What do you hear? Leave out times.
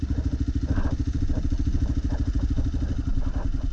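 Motorcycle engine running steadily at low road speed on a dirt road, with scattered clicks and rattles over the rough surface.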